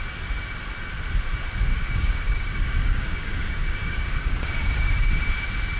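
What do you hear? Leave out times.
Steady high-pitched whine from the parked Antonov An-124 cargo plane, over a low rumble.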